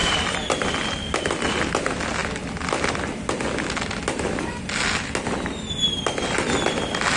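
Fireworks display: a rapid, irregular run of sharp bangs and crackling as the shells burst, with a few short falling whistles.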